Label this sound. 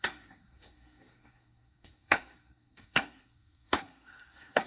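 chopping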